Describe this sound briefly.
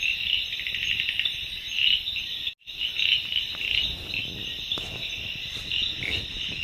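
Nighttime chorus of crickets and other insects, a dense pulsing trill with a few faint clicks.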